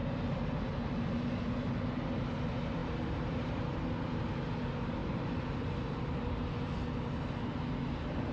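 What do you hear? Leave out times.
Forage harvester chopping maize with tractors working alongside: heavy diesel engines and machinery running steadily under load, a loud continuous hum with steady engine tones.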